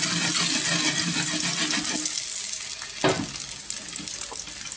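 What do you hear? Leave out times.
Salmon steak sizzling in hot oil in a frying pan: a steady hiss, with a few light knocks of the spatula against the pan.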